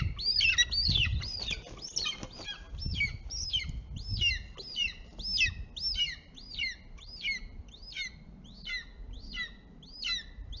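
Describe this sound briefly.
Golden eagle calling.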